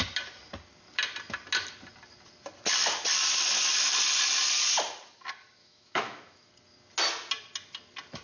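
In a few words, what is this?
air ratchet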